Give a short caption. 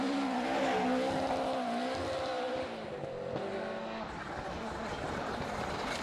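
Rally car engines revving hard on gravel stages, one car after another, the engine pitch repeatedly climbing and dropping with gear changes and lifts. Loose gravel and tyre noise lie under the engines.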